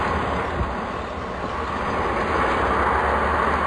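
Steady rushing outdoor background noise with a low rumble underneath, with no speech in it.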